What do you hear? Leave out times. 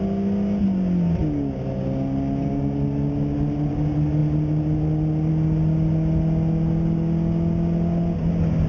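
A race car's engine heard from inside its stripped-out cabin, pulling hard and climbing in pitch as it accelerates. The pitch drops suddenly at gear changes and falls more slowly where the driver lifts off. A few sharp knocks come from the car along the way.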